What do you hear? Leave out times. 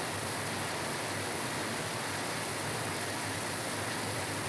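Heavy cyclone rain pouring down onto a wet street, a dense, steady hiss of the downpour hitting the road.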